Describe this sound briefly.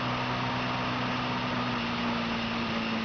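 Suzuki SV650's V-twin engine running at steady cruising revs, heard on board at speed over a constant rush of wind noise.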